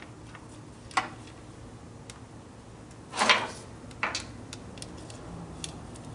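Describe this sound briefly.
Scattered small clicks and taps of hands handling wiring and small metal parts on a motorcycle engine.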